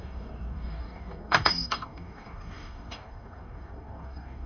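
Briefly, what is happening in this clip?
kWeld spot welder firing a pulse through a glass fuse's wire lead onto an 18650 cell terminal.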